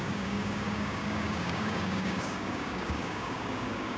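Steady street traffic noise with a low engine hum underneath.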